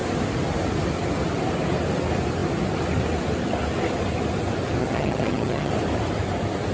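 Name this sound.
waterfall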